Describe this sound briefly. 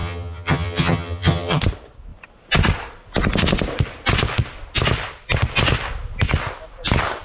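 Heavy automatic small-arms fire: rapid bursts and single shots crack one after another almost without a break.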